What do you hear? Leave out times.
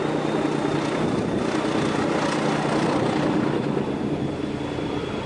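Heritage diesel locomotive approaching with a rising engine note.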